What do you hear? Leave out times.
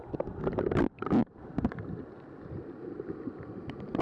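Muffled underwater sound picked up by a phone held beneath the sea surface: a steady low hum throughout.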